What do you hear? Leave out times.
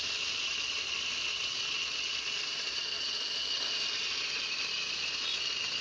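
E-rickshaw's electric drive motor running under power with a loud, steady high-pitched whine and grinding hiss. The mechanic puts the noise down to worn-out motor bearings.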